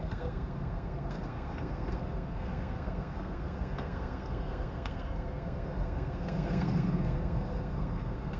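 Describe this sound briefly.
Busy street ambience.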